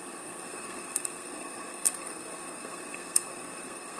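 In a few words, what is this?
cutlery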